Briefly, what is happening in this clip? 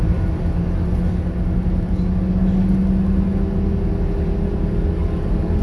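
Scania K230UB city bus heard from inside the passenger cabin while under way: a steady low rumble from its five-cylinder diesel engine and the road.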